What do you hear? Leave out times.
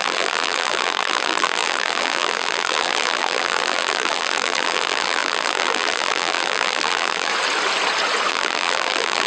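Steady rush of running water with a light trickle, even and unbroken.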